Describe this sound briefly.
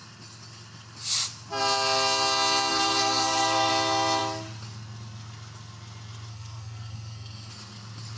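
BNSF diesel freight locomotive's multi-chime air horn sounding the grade-crossing signal: two long blasts, a short one and a long one.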